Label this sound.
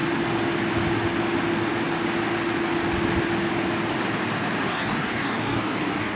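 background noise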